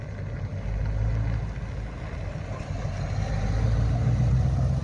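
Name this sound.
truck engine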